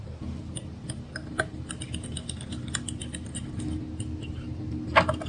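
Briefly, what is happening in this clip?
Metal spoon stirring and mashing a thick herb dressing in a small glass bowl, with irregular clinks and clicks of the spoon against the glass.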